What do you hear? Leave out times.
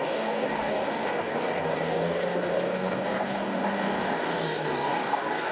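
Radio-controlled scale model crawler dozer running and crawling forward on its tracks, a steady motor hum whose pitch sags and rises several times as the drive changes speed.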